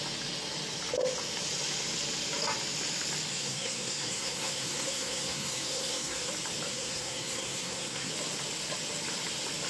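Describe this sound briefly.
Butter sizzling in a pan with a steady hiss.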